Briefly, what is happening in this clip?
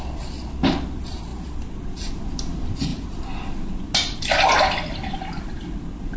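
Shaving at a bathroom sink with a hand razor: light clicks and scrapes of the razor.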